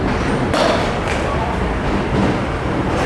Zuoying District - Batting Cages
Batting Cages, Sony ECM-MS907, Sony Hi-MD MZ-RH1
左營區 (Zuoying), 高雄市 (Kaohsiung City), 中華民國, 25 February, 18:15